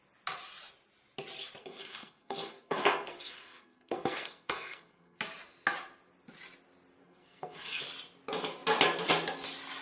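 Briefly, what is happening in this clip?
A metal spoon scraping and knocking against a mixing bowl and a metal baking pan as thick cake batter is scraped out and spread, in short irregular scrapes and clinks.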